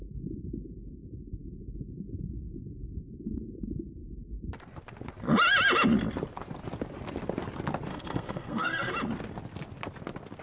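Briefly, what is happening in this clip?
A low, muffled rumble.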